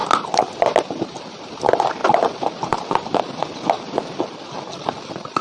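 Close-miked crunching and chewing of a dry block of edible clay: a run of sharp, crackling crunches, thickest in the first half and thinning out towards the end.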